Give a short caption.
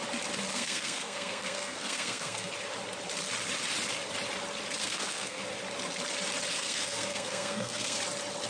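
Water gushing from a pipe into the plastic buckets of a homemade bucket-chain water wheel and splashing down into a creek, swelling in uneven surges. A faint steady hum runs underneath.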